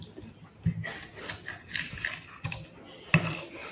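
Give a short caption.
Eating noises: forks clicking and scraping on plates, with chewing. They come as a run of small irregular clicks.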